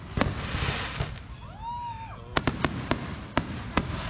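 Fireworks show: aerial shells bursting overhead in about nine sharp bangs, several in quick succession two and a half to three seconds in, with crackling hiss and low rumble between them. A short rising-and-falling whistle sounds about two seconds in.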